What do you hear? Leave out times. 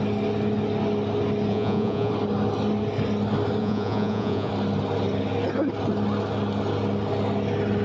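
Caterpillar D6R XL crawler bulldozer running steadily under load as it moves forward, pushing brush and soil with its blade.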